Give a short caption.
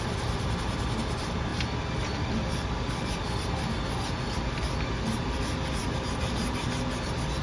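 Steady rushing shop noise, with light metal clinks and scraping from pliers and a wire brush worked on the cast-iron babbitt pouring jig on a Ford Model T engine block.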